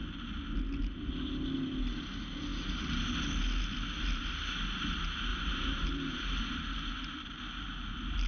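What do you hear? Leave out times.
A car's engine revving up and down as the car is driven hard, heard from inside the cabin over steady road and wind noise.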